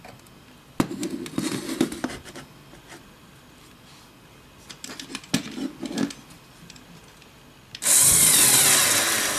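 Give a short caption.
Lego Technic electric motor driving a gear train and worm screw, running with a high whine and gear chatter.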